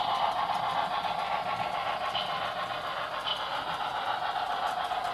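HO scale model freight cars rolling along the track: a steady whirring rumble with light clicks about once a second, easing slightly toward the end.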